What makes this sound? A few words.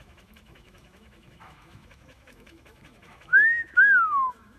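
whistle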